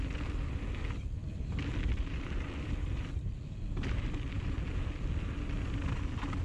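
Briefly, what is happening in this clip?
Wind rushing over a GoPro's microphone and mountain-bike tyres rolling over a dirt trail during a fast descent: a steady, heavy rumble with a few brief dips.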